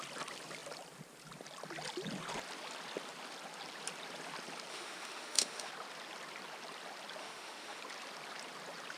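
Mountain river rushing steadily over a riffle, with a single sharp click about five seconds in.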